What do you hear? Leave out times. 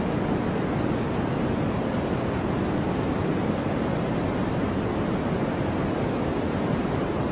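Steady sleep-aid noise: a constant, even hiss weighted toward the low and middle range, unchanging throughout.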